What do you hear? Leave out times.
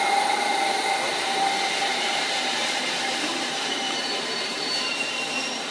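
A London Underground S Stock train pulling into the platform and slowing to a stop: rumbling wheels on rails with a steady whine.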